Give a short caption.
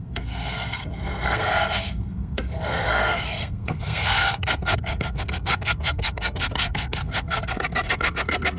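Sandpaper rubbed by hand over the worn, flaking finish of a wooden table top. It makes about five slow, long strokes.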